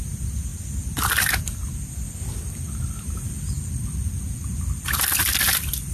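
Water splashing twice, in two short bursts about four seconds apart, over a low steady rumble.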